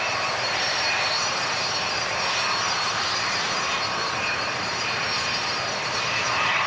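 Saab 2000 twin-turboprop airliner flying low past with gear down, its engines and six-bladed propellers making a steady drone with a faint high whine on top.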